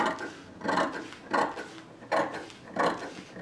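Large metal dressmaker's shears cutting imitation-leather fabric: a steady run of about six snips, one every two-thirds of a second or so, as the blades close through the cloth.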